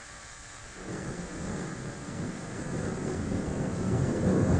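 Rolling thunder from a severe thunderstorm: a deep rumble breaks in about a second in and builds to its loudest near the end, over the steady hiss of rain.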